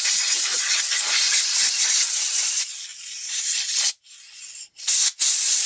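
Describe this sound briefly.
Compressed-air blow gun blasting air through a small lawnmower carburettor to blow it clean.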